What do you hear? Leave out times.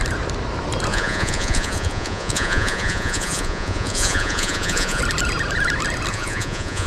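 Steady rushing of river water pouring out below a dam's spillway.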